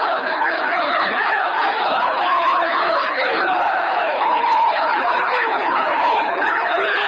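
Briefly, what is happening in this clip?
A packed crowd of people shouting over one another.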